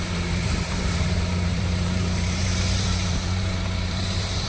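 Loaded Tata Signa truck's diesel engine pulling steadily up a grade under a load of iron bars, a steady low drone at slightly lowered revs. A car passes close by near the end.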